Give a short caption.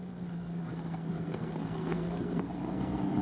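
UAZ 4x4's engine running steadily.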